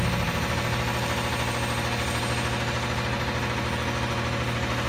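Front-loader garbage truck's engine idling steadily.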